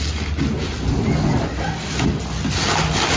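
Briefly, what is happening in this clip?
Black plastic bag rustling and crackling as it is handled and pulled off a large cardboard box, with a few sharp crinkles or knocks.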